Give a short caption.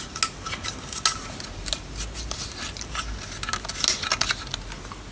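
Plastic paper label punch being handled: a faint, scattered run of small clicks and taps.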